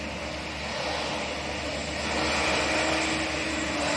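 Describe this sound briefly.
Heavy diesel trucks labouring up a steep hairpin climb.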